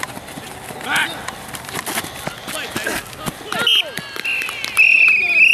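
Shouting voices from players and the sideline, then a referee's whistle blown once, a piercing warbling blast of about a second, shortly before the end.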